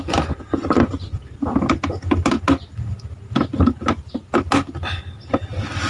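Plastic storage tub's lid being fitted and its clip latches snapped shut: a run of sharp plastic clicks and knocks, the loudest about a second in and again about four and a half seconds in.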